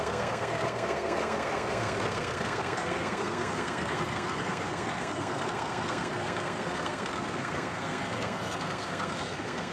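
Minneapolis-Moline 5-Star and Farmall M tractor engines running together under load, pulling a sled as a team; a loud, steady engine drone.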